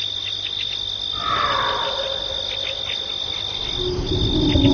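Crickets chirping in a steady high trill, with a drawn-out falling tone about one and a half seconds in and a low rumble swelling near the end.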